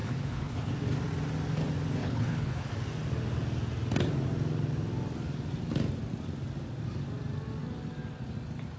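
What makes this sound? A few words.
motorcycle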